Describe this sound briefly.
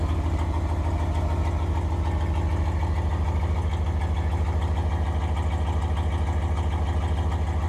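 Turbocharged Dodge Ram 5.2L Magnum V8 idling steadily, really loud, through a freshly built turbo exhaust that is only tack-welded, with quite a bit of exhaust leaking at the tacked joints.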